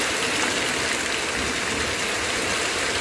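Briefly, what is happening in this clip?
Heavy rain on a tin roof, with runoff streaming off the roof edge.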